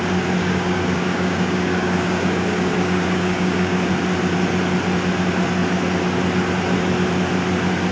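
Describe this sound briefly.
Steady machine hum with a low droning tone under an even hiss, unchanging throughout.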